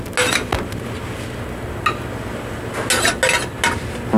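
A few light, separate clinks of a utensil against a china plate as food is arranged on it. A plucked acoustic guitar note comes in near the end.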